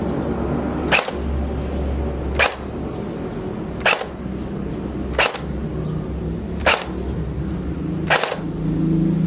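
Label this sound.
airsoft gun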